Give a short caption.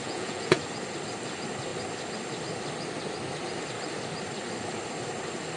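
Steady rush of flowing river water.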